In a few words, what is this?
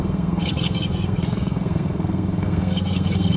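songbird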